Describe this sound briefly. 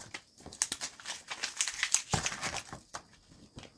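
Small pieces of paper being crumpled by hand, one after another, into balls around dog treats: irregular bouts of crinkling with short pauses between them.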